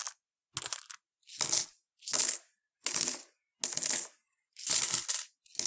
Noise removal and compressor applied. Sounds include:
- light, hollow coin dropped into a small bag of coins
- heavier coin dropped into a small bag of coins
- coin tossed on floor, leveling out
- coin tosses on floor, bouncing back
coins, money